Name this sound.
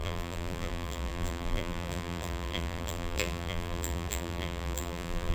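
clicks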